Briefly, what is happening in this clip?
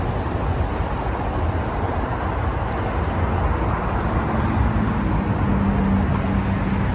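Steady road traffic noise, a continuous low rumble of passing cars.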